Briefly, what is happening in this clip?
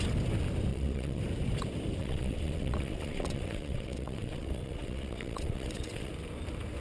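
Wind buffeting a helmet-mounted camera's microphone over the noise of mountain-bike tyres on a dirt trail, with scattered clicks and knocks from bumps.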